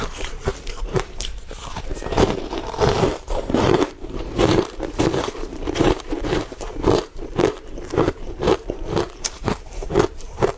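Close-miked crunching and chewing of a frozen, green-powder-coated chunk of food: a steady run of sharp crunches, several a second.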